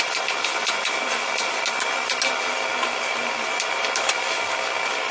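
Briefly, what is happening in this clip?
Wooden spatula stirring and tossing rice in a nonstick pan, with irregular sharp clicks and knocks as it strikes the pan.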